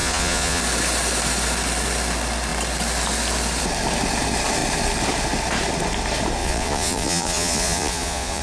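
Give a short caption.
Kitchen work at a pot of water on the boil: a steady low hum with a few short knocks.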